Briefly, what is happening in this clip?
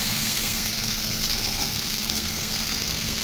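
Mixed vegetables sizzling steadily in oil and masala in a nonstick pan, the spices fully roasted (bhuna).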